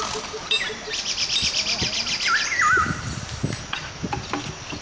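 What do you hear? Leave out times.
Hammer blows on rock.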